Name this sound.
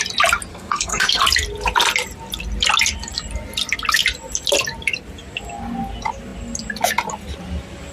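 water splashing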